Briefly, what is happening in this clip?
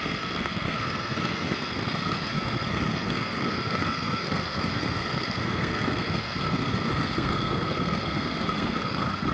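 Mercury Racing XR2 V6 two-stroke outboard running at high speed, a steady high whine over the rush of wind and water from the boat at speed.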